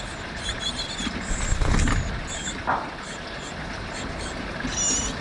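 Magpie scrabbling and flapping at a wooden nest box, with a short, louder scuffle about one and a half seconds in. Around it come repeated high, thin peeps from small birds, and a short descending call near the end.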